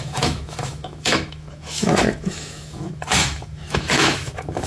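Plastic bottom cover of a Dell Inspiron 15 5567 laptop being pressed onto the chassis: a series of sharp plastic clicks and snaps as its clips pop into place, the loudest a little past halfway.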